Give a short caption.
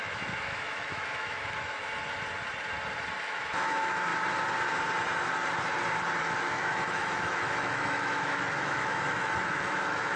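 Winch motor running steadily as it hauls the elevator platform up a steel angle-iron tower. It is noisy, with the vibrating angle iron adding to the din.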